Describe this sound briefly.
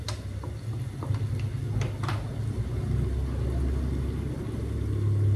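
Stir-frying in a pan over a steady low hum.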